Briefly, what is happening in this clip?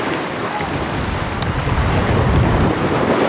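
Wind buffeting the microphone in gusts.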